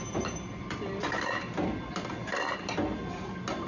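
Ceramic sushi plates clinking against each other and knocking into a table-side plate-return slot as they are fed in one by one, with a string of sharp clinks and knocks about half a second apart.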